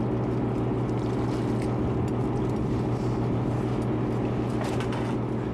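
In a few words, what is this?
boat engine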